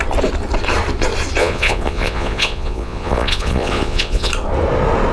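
Close-up eating sounds of a braised pork knuckle being bitten and chewed, with irregular wet smacking and clicking of mouth and meat.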